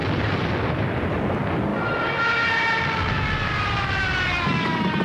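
Propeller aircraft engine drone that slides slowly down in pitch as it passes, starting about two seconds in, over a steady low rumble.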